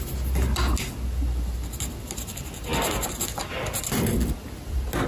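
A pointed hand tool scratching and pressing on an MDF board, with a couple of sharp taps about half a second in and another near the end.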